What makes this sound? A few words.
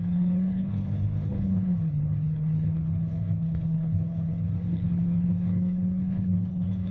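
car engine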